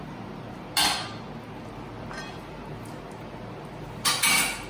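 A stainless steel pot clinks against a glass baking dish while mashed potato is scraped out of it. There is one sharp clink a little over half a second in, a faint one later, and two quick clinks near the end, over a steady low hum.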